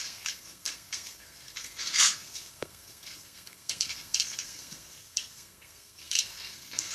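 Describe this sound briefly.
Toy construction vehicles being handled by hand: light, irregular clicks, taps and rattles of small plastic and die-cast parts, with a few louder knocks.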